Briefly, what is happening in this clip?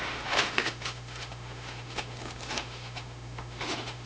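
Nylon tactical pouch being handled: scattered soft rustles and brief scratchy noises of fabric and Velcro as a Velcro insert is worked out of it.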